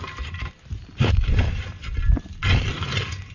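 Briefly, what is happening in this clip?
A shovel scraping and crunching through charcoal and embers in a pit tandoor, with irregular clinks and scrapes.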